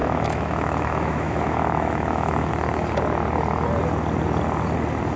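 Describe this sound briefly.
Airbus A400M Atlas's four TP400-D6 turboprop engines running in flight, a steady propeller drone with a low, even hum beneath it.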